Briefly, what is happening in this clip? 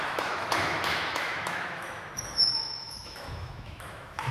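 Table tennis rallies: a celluloid-type ball clicking off rubber bats and the table in quick back-and-forth exchanges, with pauses between points and voices talking in the hall.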